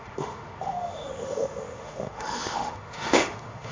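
Handling noises at a steel flat-top griddle: a few light knocks, then a sharp knock near the end, the loudest sound. A short falling whine comes about a second in.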